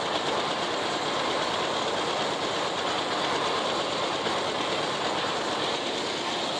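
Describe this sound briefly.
John Deere 70 tractor pulling an International 990 haybine through standing hay: the tractor engine and the haybine's reel and cutter running together in a steady, pretty noisy mechanical din, heard from the operator's seat.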